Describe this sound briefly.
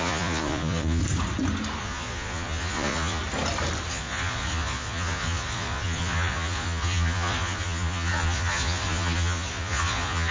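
Hands washing cut fruit chunks in water in a plastic basin in a metal sink: water sloshing and splashing.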